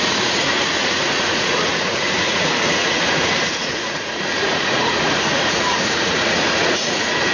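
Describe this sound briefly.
Freight train cars rolling past close by: a steady loud noise of steel wheels running on the rails.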